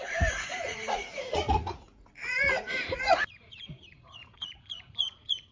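Children laughing and squealing, then, after a cut about three seconds in, ducklings peeping: a quick run of short, high peeps, each falling in pitch.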